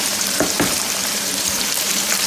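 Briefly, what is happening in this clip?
Fish fillets frying in hot oil in a skillet, a steady sizzle and crackle.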